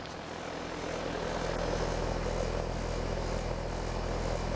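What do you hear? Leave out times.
A 2014 American Standard central air conditioner's outdoor condensing unit running: a steady hum under the rushing whoosh of its fan.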